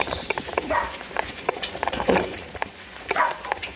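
A dog barking three times, short barks about a second apart, over light clicking and rattling.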